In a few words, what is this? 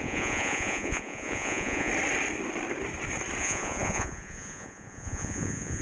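snowboard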